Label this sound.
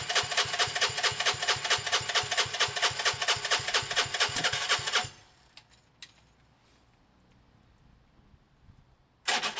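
motorcycle starter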